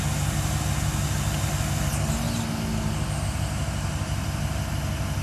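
Geoprobe direct-push rig's engine and hydraulics running steadily with a low hum while the rig pushes a PVC monitoring well back down into clay. A short, slightly higher hum joins for about a second midway.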